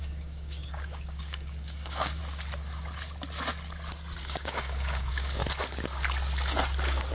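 Water splashing and sloshing in irregular bursts as people wade through a shallow, weedy pond and a bamboo polo basket trap is pushed down into the water, over a steady low rumble.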